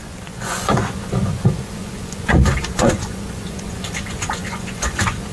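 A few scattered soft knocks and taps from handling on a wooden outrigger boat, the loudest a dull thump about two and a half seconds in, with faint ticks near the end.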